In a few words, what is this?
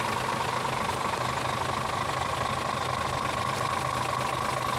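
truck engine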